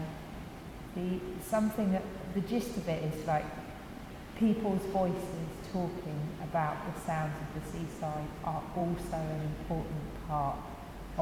rainy day at Drill Hall, Portland, Dorset - remembering Joe Stevens
I had a lovely conversation with Hannah Sofaer who remembers Joe from his creative conversations radio broadcasts; we spoke about Joe and about my interest in retracing his steps. She thought I should make a recording explaining some of this and so I did try. I probably should have had the mic a bit closer to me, but the hall is so amazing and I wanted to capture more of the resonance of the space, the traffic outside. I hope you can still hear me trying to explain myself.